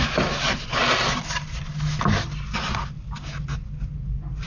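Handling noise from a soft fabric headset carrying case being turned over in the hands above an open cardboard box: rubbing and rustling, with two sharp knocks, one near the start and a louder one about two seconds in. Fainter light taps follow near the end.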